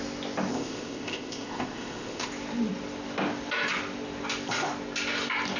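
Light clicks and scrapes of a plastic baby spoon against a plate of food during spoon-feeding: about eight short sharp ticks at uneven spacing, over a faint steady hum.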